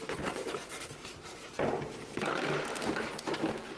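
Cardboard toy box being handled and tipped, with scraping and a few knocks as plastic Duplo bricks slide out. The loudest clatter comes about two to two and a half seconds in.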